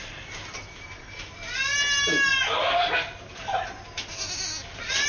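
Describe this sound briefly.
A young goat kid bleating over and over: about eight quavering calls with short pauses between.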